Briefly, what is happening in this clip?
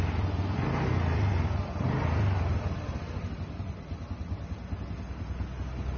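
Honda Revo motorcycle's single-cylinder four-stroke engine running on a test start after its worn cam chain was replaced.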